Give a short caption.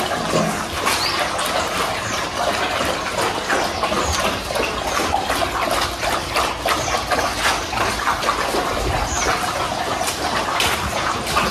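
Dogs lapping milk from steel bowls: a continuous wet lapping, with scattered sharp clicks.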